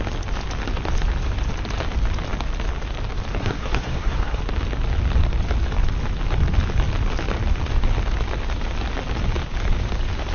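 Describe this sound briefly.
Steady rain falling on wet streets and paving, with many small drop ticks and a heavy, uneven low rumble of wind buffeting the microphone.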